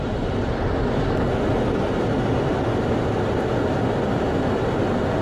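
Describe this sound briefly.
Steady rumble and hiss of a car's interior in slow city traffic.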